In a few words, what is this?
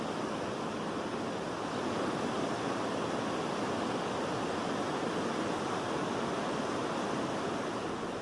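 river water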